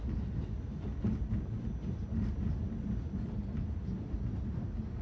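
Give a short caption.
R46 subway car running between stations, heard from inside the car: a steady rumble of wheels and motors with a low hum, and wheel clicks over the rail joints here and there.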